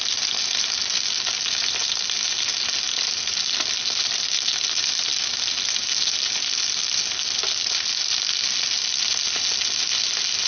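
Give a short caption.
Frozen gyoza frying in a nonstick frying pan: a steady sizzle with fine crackling. The oil and water frozen onto the dumplings are cooking off, and the starchy liquid around them is browning into a crispy lattice.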